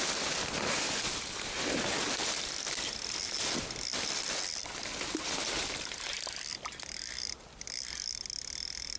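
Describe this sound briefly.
Ultralight spinning reel being cranked in stretches, its gears giving a rapid fine ticking as a spinner lure is retrieved.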